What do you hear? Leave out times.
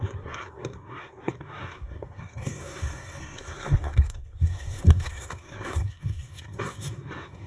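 Gloved hand pressing and scraping through dry, crumbled boiled-brick powder in a plastic tub.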